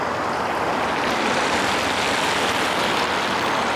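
A minivan driving past and away along a wet street: a steady hiss of tyres on the damp road that swells about halfway through and then eases slightly.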